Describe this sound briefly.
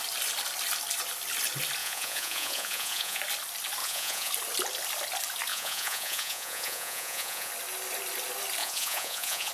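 Bathroom sink tap running steadily, the stream splashing over a small wet puppy and into the basin.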